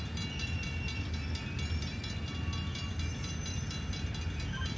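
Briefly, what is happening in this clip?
Freight boxcars rolling slowly by on jointed track, a steady low rumble of steel wheels on rail, with a thin high wheel squeal coming and going.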